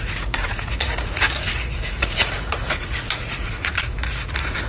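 Cardstock box lid being folded and tucked together by hand: quiet rustling with scattered small clicks and crackles of the stiff paper.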